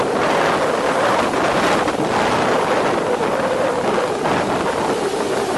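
Loud, steady wind noise rushing over the microphone.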